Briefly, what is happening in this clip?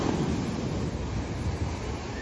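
Small sea waves breaking and washing up a sandy beach.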